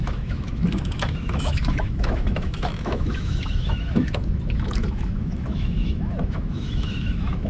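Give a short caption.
Wind buffeting the microphone with a steady low rumble, over water lapping at a bass boat's hull and scattered small clicks and splashes.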